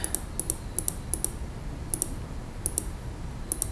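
Computer mouse buttons clicking: a dozen or so sharp clicks, often in quick pairs, spaced unevenly.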